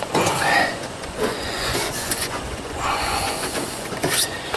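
Soft scuffs and knocks of heavy 6-volt lead-acid batteries being nudged into place on a wooden floor, with a man's breathing and a brief hiss near the end.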